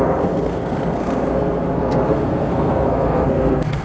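Engines of a 2003 Luhrs 34 Convertible sportfishing boat running steadily at low speed, a continuous drone heard from aboard while maneuvering out of the marina.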